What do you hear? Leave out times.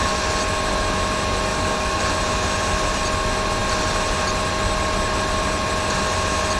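Steady electrical hiss and hum, with two constant whining tones, the noise of the recording itself. No guitar notes or voice stand out.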